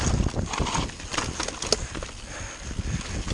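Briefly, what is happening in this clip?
Kona mountain bike clattering and rattling as it is ridden fast down a rocky trail, a dense irregular run of knocks from tyres and frame striking stones.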